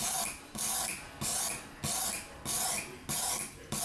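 Whetstone on a guided fixed-angle knife sharpener stroked along a kitchen knife's steel edge, making a rasping hiss. The strokes are even, nearly two a second.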